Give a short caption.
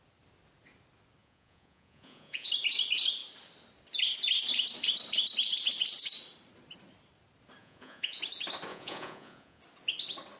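European goldfinch (Carduelis carduelis) singing.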